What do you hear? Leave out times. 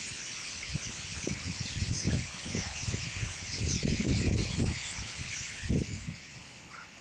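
A flock of starlings chattering continuously in the trees, a dense mass of overlapping high calls.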